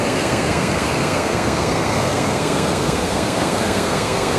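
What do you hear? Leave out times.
A waterfall on the glacier-fed Sunwapta River: a loud, steady rush of falling water.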